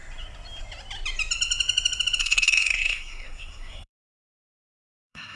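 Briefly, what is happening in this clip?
Birdsong from two different birds.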